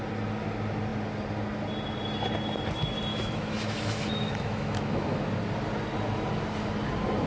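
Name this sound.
background hum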